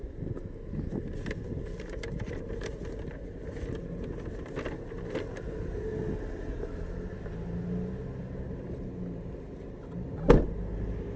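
A car engine running, with scattered small clicks and handling noises and one loud thump about ten and a half seconds in.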